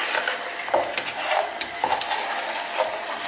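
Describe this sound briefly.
Wooden spatula stirring and tossing fried chicken pieces through thick sauce in a frying pan, with irregular scrapes and knocks of wood against the pan.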